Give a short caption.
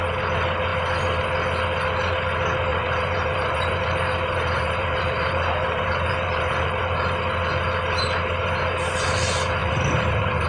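Loaded multi-axle lorry's diesel engine idling steadily.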